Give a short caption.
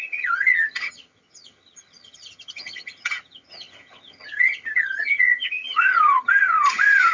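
White-rumped shama (murai batu) singing: short warbled phrases, repeated again and again.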